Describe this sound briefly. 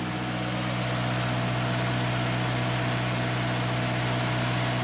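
Diesel engine of a 30-kilowatt standby generator running steadily, unloaded, after its starter solenoid was replaced.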